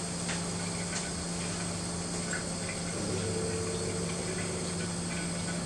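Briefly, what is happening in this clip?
Steady low hum with a couple of sharp clicks.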